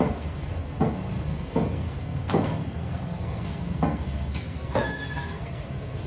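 Meat cleavers chopping chicken on thick wooden tree-stump chopping blocks: six or seven sharp chops at uneven intervals, over a steady low background hum.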